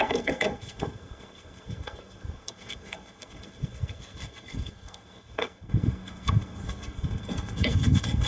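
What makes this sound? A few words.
wood abrading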